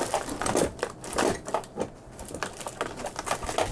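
Irregular light clicks and knocks of hard objects being handled on a workbench, the loudest about one and a half seconds in.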